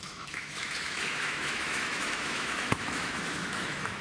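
Audience applauding, the clapping swelling over the first second and tapering off near the end, with one sharp knock about three seconds in.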